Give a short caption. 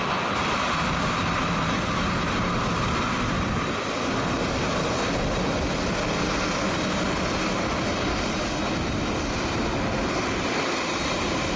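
Jet airliner's engines running as it taxis out: a loud, steady rush with a constant high whine.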